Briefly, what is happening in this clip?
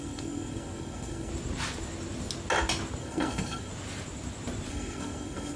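Knocks and clicks of a metal spoon and a plastic cup being handled.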